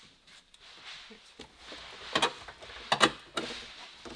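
A few sharp clicks and knocks over a faint hiss, mostly between two and three and a half seconds in: hands working at plastic covers and wiring connectors in a car's front trunk.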